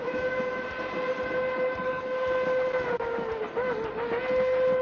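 Narrow-gauge steam locomotive's whistle blowing one long blast. A little past halfway its pitch sags and wavers for about a second, then it steadies again and is still sounding at the end.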